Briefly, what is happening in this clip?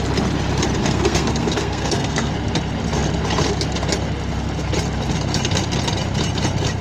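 Tractor diesel engine running steadily under load while it drives a rotavator tilling soil.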